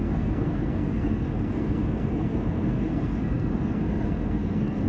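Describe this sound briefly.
Airbus A320 cabin noise on approach, heard from a window seat beside the wing engine: a steady rush of jet engines and airflow with a low hum and a faint high whine that drifts slowly in pitch.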